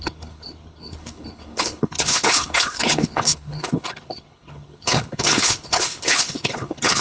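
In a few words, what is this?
leaves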